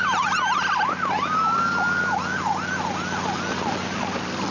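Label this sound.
siren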